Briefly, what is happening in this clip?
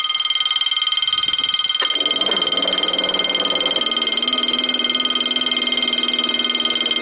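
Level crossing warning bell ringing steadily.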